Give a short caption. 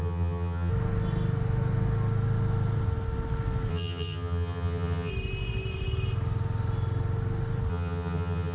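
KTM 250 Duke single-cylinder engine running at low speed in stop-go traffic.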